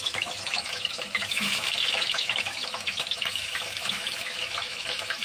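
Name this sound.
frying oil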